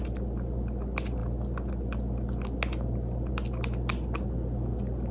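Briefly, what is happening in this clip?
Baby squirrel suckling formula from a feeding syringe.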